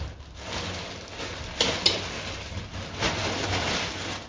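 Clear plastic bag of dog chew sticks rustling and crinkling as it is handled and pulled open, with a few sharper crackles about two seconds in.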